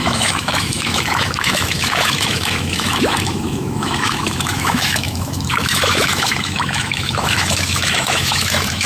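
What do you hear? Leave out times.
Water splashing and sloshing as feet wade through shallow, muddy paddy water, a string of small irregular splashes.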